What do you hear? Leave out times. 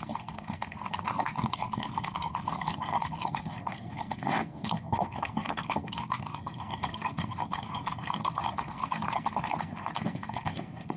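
A bulldog-type dog eating soft chicken and rice from a bowl: wet chewing, licking and lip-smacking with many sharp clicks, going on without a break.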